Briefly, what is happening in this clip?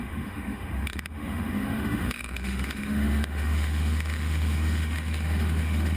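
Cessna 172 piston engine and propeller running, heard inside the cabin, growing steadily louder.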